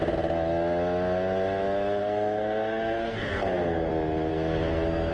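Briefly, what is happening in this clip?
Yamaha SS110 110cc motorcycle engine pulling under acceleration, its pitch climbing steadily.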